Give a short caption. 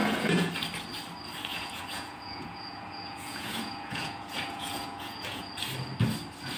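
Silicone pastry brush dabbing and stroking melted ghee onto thin phyllo (galash) sheets in a metal tray: a run of short crinkly rustles with a few dull knocks.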